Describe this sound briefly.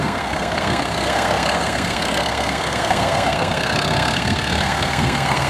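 Massey Ferguson 165 tractor engine running while the tractor is driven.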